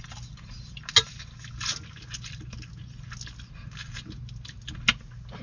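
Metal fork and spoon clinking and scraping against ceramic plates while eating, with a few sharp clinks, the clearest about half a second in and near the end, over a steady low hum.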